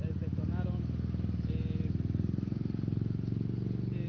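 Truck engine running steadily at idle close by: a deep, rapid, even throb.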